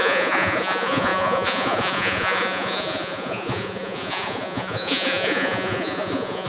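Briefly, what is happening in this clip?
Men's volleyball being played in an echoing gymnasium: sharp ball hits and thuds, with players calling and shouting.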